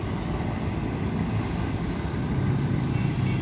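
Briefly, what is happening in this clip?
Steady drone of motor-vehicle engines running at low revs.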